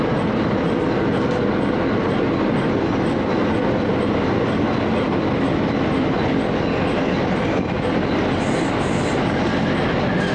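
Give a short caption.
Cabin noise of a KiHa 31 diesel railcar easing into a station stop: steady engine and running noise.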